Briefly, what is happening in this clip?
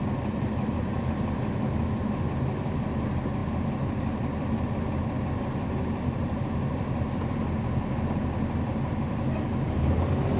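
Cummins ISL9 diesel engine of a NABI 40-SFW transit bus running, heard from inside the bus.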